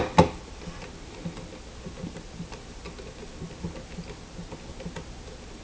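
A Casio ClassWiz scientific calculator is set down with two quick knocks, then its buttons are pressed one after another in a run of faint, short clicks as a sum is keyed in.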